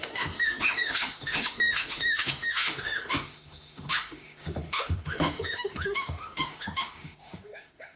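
Squeaky plush dog toys squeaking over and over in quick runs as dogs carry and mouth them, thinning out near the end.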